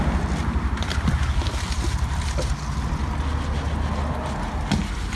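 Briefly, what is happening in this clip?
Scattered clicks and knocks of an RV sewer hose and its plastic bayonet end fittings being handled and set down.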